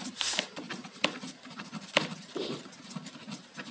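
Pen writing on paper: faint scratching of the strokes, with a few sharp taps as the pen tip strikes the page.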